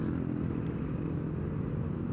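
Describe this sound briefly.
A vehicle engine hums steadily with road and wind noise while travelling along a road.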